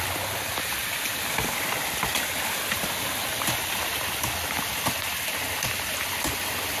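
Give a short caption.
Steady hiss of rain.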